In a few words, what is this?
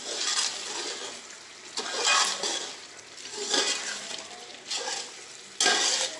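stirring food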